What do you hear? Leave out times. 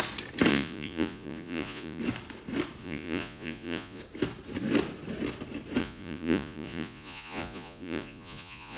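A person biting and chewing lumps of packed, finely crushed ice close to a clip-on microphone.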